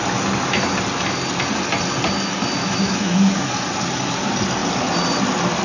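Front-loading washing machine running mid-cycle, its motor humming steadily as the drum turns the wet laundry. A few light clicks come in the first two seconds.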